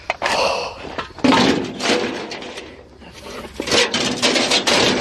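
Scrap metal being shifted and dragged about by hand, in irregular bursts of scraping and clattering. The loudest begins sharply about one and a half seconds in, and another comes around four seconds in.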